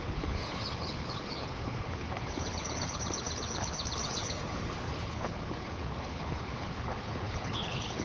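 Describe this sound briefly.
Outdoor birdsong.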